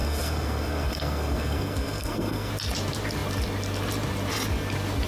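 A man biting into and chewing saucy chicken parmesan, with wet squishing, lip smacks and scattered small clicks of the mouth.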